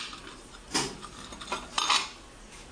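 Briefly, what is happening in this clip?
Metal parts of a Mercedes 722.9 automatic transmission clinking and knocking against each other and the aluminium case as they are set into the housing by hand.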